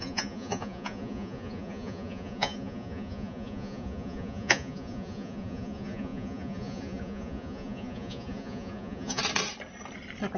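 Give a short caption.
A metal fork clinking now and then against a plate while sausages are laid around fried eggs, over a steady low hum.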